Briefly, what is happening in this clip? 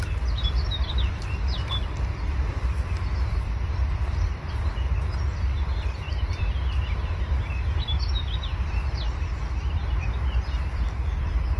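Small birds chirping in quick clusters of short high notes, on and off, over a steady low rumble.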